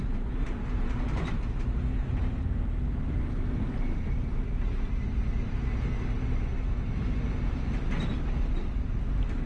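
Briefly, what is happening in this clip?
Bus on the move, heard from the driver's seat inside: a steady low engine and road rumble with scattered light rattles and clicks from the body.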